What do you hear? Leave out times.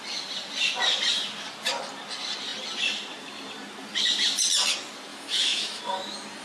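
Small parakeets squawking.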